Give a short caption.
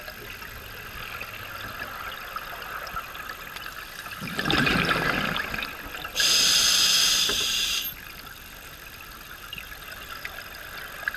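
Scuba diver breathing through a regulator underwater.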